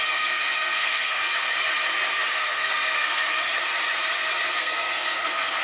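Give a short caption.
Band saw running.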